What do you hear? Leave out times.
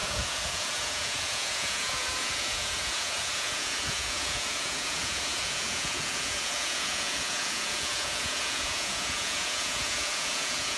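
Natural gas hissing steadily out of a split gas pipe under pressure, a loud even rush.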